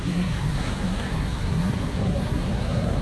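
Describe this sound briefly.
Vehicle engines running in slow traffic on a flooded street, with a steady rush of water spray under the wheels and wind on the microphone.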